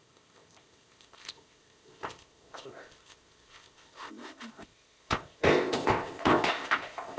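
Knife cutting through a raw chicken on a stone countertop, with faint scattered taps and clicks. About five and a half seconds in, a short thump is followed by a sudden loud, dense run of knocks and rough noise.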